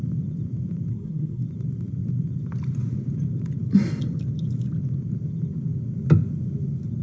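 Eating sounds over a steady low rumble: a spoon held in the mouth clicks against dishes three times, the first with a short scraping rustle.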